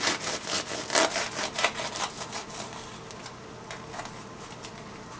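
Serrated bread knife sawing back and forth through the crust of a fried bake, about four strokes a second, dying away about three seconds in.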